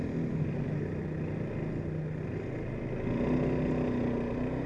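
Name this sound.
quad bike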